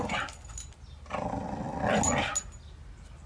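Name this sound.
dog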